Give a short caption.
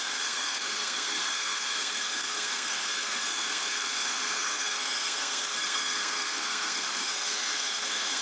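Electric drill running steadily at speed, spinning a cork fishing-float body while fine sandpaper is held against it to sand it smooth. A continuous high whine.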